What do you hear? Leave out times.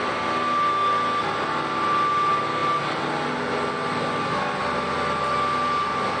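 Loud live punk rock band: distorted electric guitars and drums playing without vocals.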